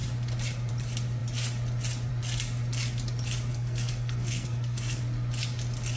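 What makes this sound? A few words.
herbs sprinkling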